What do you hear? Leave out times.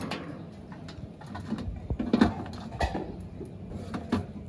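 Long-handled steel ladle clinking and scraping against a large steel cooking pot and a steel serving plate as curry and trotters are ladled out, with a few sharp knocks.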